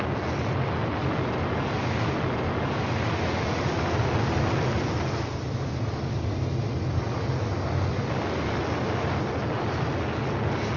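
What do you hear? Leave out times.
Rocket thrusters of a sky crane descent stage firing in a steady rushing noise.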